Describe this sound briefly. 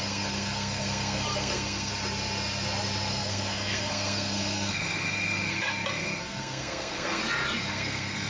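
Metal lathe running steadily while a hand-held tool scrapes against the spinning copper workpiece, with scattered clicks and a thin high squeal at a few points.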